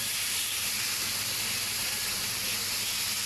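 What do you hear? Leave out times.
Onions sizzling steadily as they fry in hot oil in a kadai, just added and being stirred with a spatula. The spatula knocks against the pan a few times.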